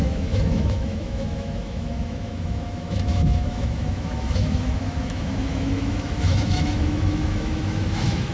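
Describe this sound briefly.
Osaka Monorail 2000 series straddle-type monorail train running.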